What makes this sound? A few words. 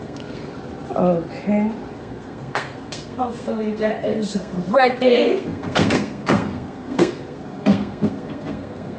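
kitchen tap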